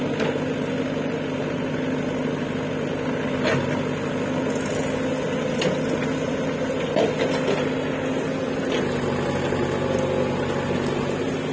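JCB 3DX backhoe loader's diesel engine running steadily at low revs, with a couple of short knocks about three and a half and seven seconds in.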